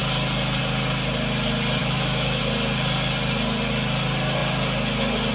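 Steady low mechanical hum, like an engine or motor running, unchanging throughout.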